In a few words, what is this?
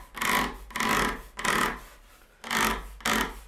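tweezers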